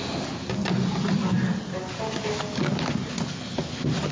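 Handling noise from a large hardbound book being closed and moved on a table close to a desk microphone: a few scattered knocks and clicks over a low room hum.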